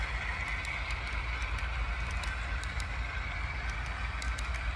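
Model freight train cars rolling past on the track: a steady rolling hiss over a low hum, with irregular sharp clicks from the wheels a few times a second.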